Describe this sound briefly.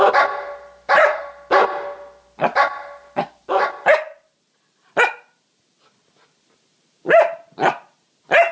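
Corgi puppy barking in short, sharp, high barks, about twenty in quick runs.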